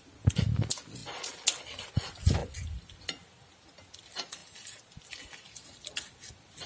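Metal spoon scraping and clicking against a glass plate while scooping soft roasted eggplant flesh, with a few louder dull knocks in the first three seconds.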